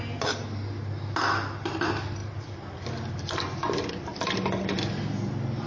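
Sliced onions tipped from a plate into an aluminium pot of oil and stirred with a wooden spoon: a scatter of sharp knocks and clinks as the plate and spoon strike the pot. A steady low hum runs underneath.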